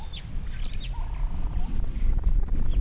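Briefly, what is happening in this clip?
Birds calling at dusk: bright high chirps and falling whistles over a steady high insect drone.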